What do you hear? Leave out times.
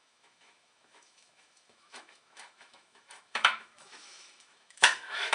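Hands handling a roll of double-sided foam mounting tape and a knife on a tabletop: faint clicks and rustles.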